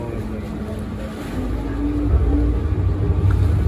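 Motorboat engine running under way, mixed with wind buffeting the microphone and water noise; the rumble grows louder about one and a half seconds in.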